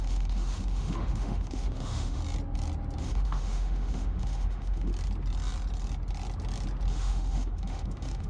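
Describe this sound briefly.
Big-game lever-drag fishing reel cranked in on a hooked fish, giving a dense irregular run of ratchety clicks and gear rattles, over the steady low rumble of the boat's engine.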